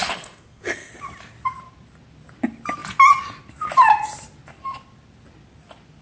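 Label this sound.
dog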